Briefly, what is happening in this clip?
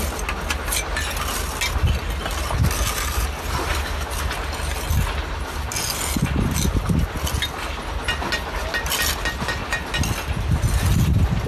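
Bricklaying: steel trowels scraping mortar and tapping bricks into place, with bricks knocking and clinking together in irregular sharp clicks.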